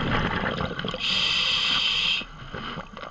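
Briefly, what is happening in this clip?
Scuba diver's regulator breathing heard underwater.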